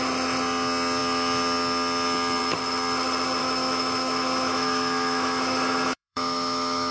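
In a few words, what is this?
drill press motor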